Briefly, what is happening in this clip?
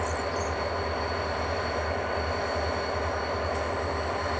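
Renfe class 333.3 diesel locomotives idling while stood in double traction: a steady engine throb with a constant hum that does not change. A few brief, faint high chirps come over it.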